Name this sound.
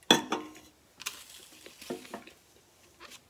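soda can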